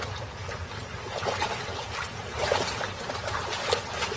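Shallow river water splashing repeatedly as a Grant's gazelle bounds through it and a crocodile lunges.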